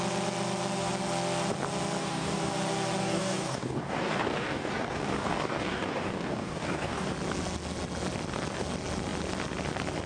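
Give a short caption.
Remote-controlled aircraft's motors and propellers running steadily, heard from its onboard camera, with wind rushing over the microphone.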